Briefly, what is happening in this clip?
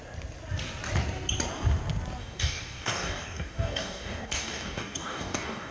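Badminton rally.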